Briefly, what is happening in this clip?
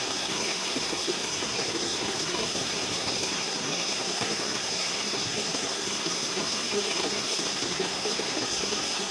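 Metal lathe turning a 1.4301 (304) stainless steel pipe: steady cutting noise with a held high whine and a lower hum.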